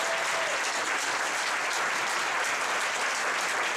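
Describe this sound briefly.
Audience applauding steadily for a long stretch.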